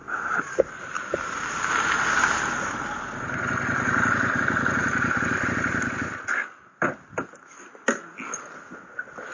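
Husqvarna Norden 901's parallel-twin engine running as the motorcycle rolls slowly, a little louder in the middle, then cutting off about six seconds in, followed by a few knocks and clicks.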